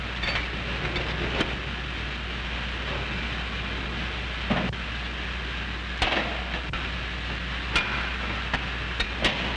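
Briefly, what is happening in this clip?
Steady hiss and hum of an old film soundtrack, with scattered short knocks and rustles of coats and a paper note being handled.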